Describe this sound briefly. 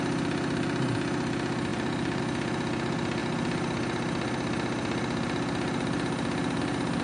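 Front-loading washing machine spinning an overloaded drum on its final spin: a steady motor hum and drum rumble that holds one constant pitch.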